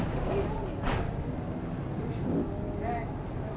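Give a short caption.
Bus cabin noise while driving: a steady engine and road rumble with a humming drone.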